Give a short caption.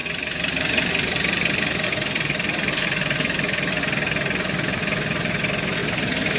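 A vehicle engine idling steadily.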